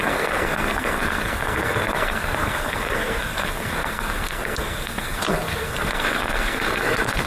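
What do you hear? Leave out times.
Mountain bike tyres rolling over a loose gravel track, a faint steady crunch scattered with many small clicks and rattles from the bike.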